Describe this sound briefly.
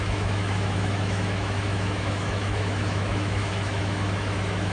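Aquarium water pump running with a steady low hum over an even hiss.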